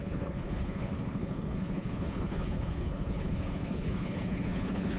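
Wind buffeting the microphone with a steady low hum from the tyres, while a loaded gravel bike is ridden.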